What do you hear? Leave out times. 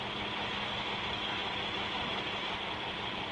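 An engine idling steadily: a constant, even hum that holds one pitch throughout.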